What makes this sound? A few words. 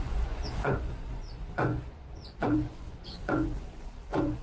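wood knocking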